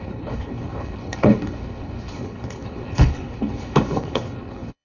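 Several sharp knocks and taps over a steady low room noise, the loudest about one and a half seconds in; the sound cuts off abruptly near the end.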